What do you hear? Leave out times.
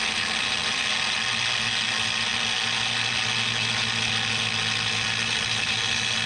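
Electric angle grinder running continuously as it grinds off the head of a bracket bolt that spins in its locking groove.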